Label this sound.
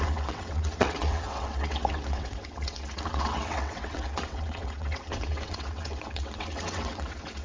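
simmering curry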